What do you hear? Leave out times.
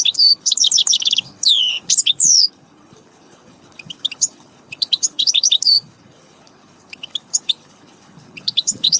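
European goldfinch singing: repeated bursts of quick, high twittering chirps and trills.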